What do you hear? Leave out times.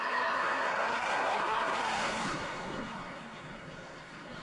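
Two road vehicles passing on an asphalt road.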